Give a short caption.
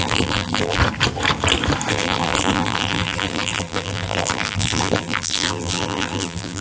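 A person eating close to the microphone.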